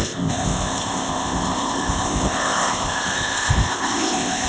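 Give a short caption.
Remote-controlled tracked snow blower running as it clears snow.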